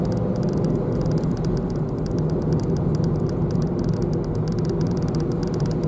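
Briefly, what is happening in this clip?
Car engine and tyre noise heard inside the cabin while driving steadily on a paved road: an even, low hum.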